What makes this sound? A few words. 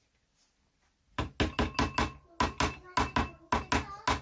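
tapping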